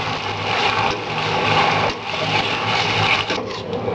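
Metal slotted spatula scraping and stirring button mushrooms and onions frying in oil in a steel kadai, the sizzling swelling and dipping with each uneven stroke.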